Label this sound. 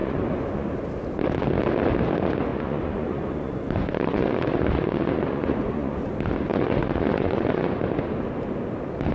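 fireworks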